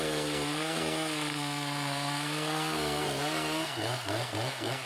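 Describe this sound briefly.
Husqvarna 181 SE two-stroke chainsaw cutting ash logs at full throttle in several bursts. The revs drop and climb again between cuts.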